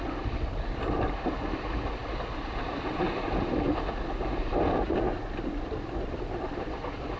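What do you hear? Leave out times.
Wind buffeting the on-board camera's microphone and water rushing past an RS600FF hydrofoil dinghy as it sails at about 13–14 knots.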